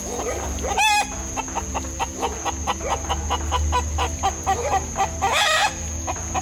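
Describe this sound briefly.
Domestic chickens, a rooster among them, on their night roost, uneasy at being disturbed by the light and clucking in quick repeated notes.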